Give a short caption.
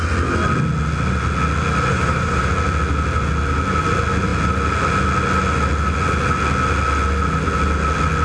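Ag Cat crop-dusting biplane's engine and propeller running on the ground.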